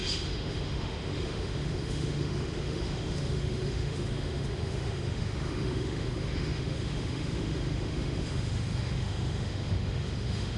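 Steady low rumble of outdoor background noise, with a few brief high chirps right at the start.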